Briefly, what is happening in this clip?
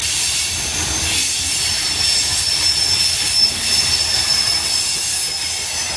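Freight cars of a passing freight train rolling by close at hand: a steady rush of steel wheels on rail with repeated clacking over the rail joints and high-pitched wheel squeal.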